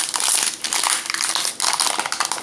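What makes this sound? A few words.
card pack wrapper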